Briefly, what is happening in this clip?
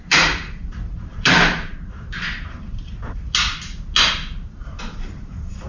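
Sharp knocks and clatters, a dozen or so, from a stepladder being set up and a ceiling fluorescent light fixture being handled.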